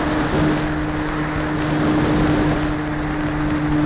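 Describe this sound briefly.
Model airplane's motor and propeller running, heard from the plane itself during takeoff and climb: a loud, steady, nearly constant-pitch drone with wind rushing over the microphone.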